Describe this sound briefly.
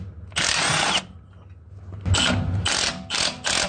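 Cordless impact wrench on a socket extension spinning out the clutch pressure plate bolts.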